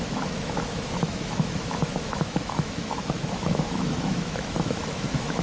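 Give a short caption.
Black bear cubs making their nursing hum, a continuous rapid, purring rumble with soft clicks and rustling mixed in.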